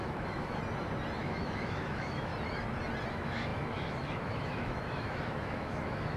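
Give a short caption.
Gulls calling over the water, many short high cries one after another, over a steady rushing noise.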